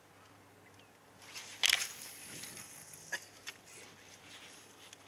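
Casting with a spinning rod and reel: one sharp swish about two seconds in, a fainter hiss as line runs off the spool, then two short clicks from the reel. A low steady hum runs underneath.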